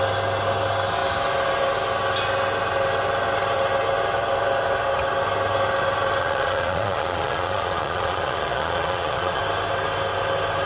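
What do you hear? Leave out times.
Table saw ripping lengthwise through a half-round palm log.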